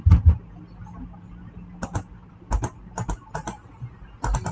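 Computer keyboard keys being typed in short runs of light clicks: a few at the start, then separate bursts around the middle and near the end.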